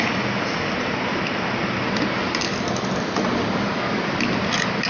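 Scattered sharp clicks and taps of a screwdriver and a plastic clamp-meter battery cover being unscrewed and lifted off, with several clicks close together near the end, over a steady hiss.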